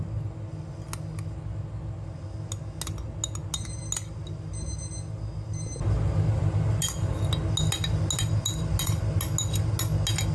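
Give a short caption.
Metal spoon clinking against a ceramic dish while scraping out and spreading blueberry sauce.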